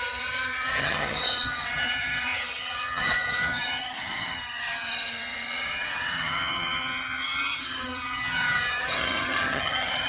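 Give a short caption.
Synergy N5C radio-controlled helicopter in flight, its OS 55HZR two-stroke nitro glow engine and rotor running throughout.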